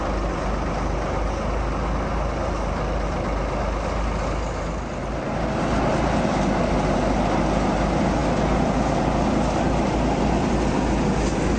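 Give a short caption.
Tractor-driven paddy thresher running steadily: a loud continuous machine noise from the threshing drum over the tractor engine's even low beat.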